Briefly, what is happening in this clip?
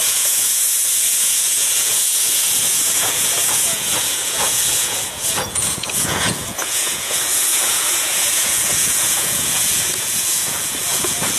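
A narrow-gauge steam locomotive moving off slowly with its cylinder drain cocks open.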